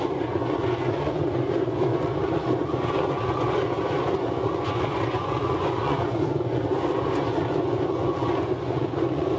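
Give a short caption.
A 300 kW waste-oil burner firing into a steel drum furnace: a steady, loud rushing noise of the oil flame.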